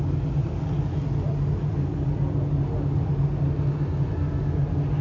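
Dirt modified race cars' V8 engines running together in a loud, steady, unbroken drone.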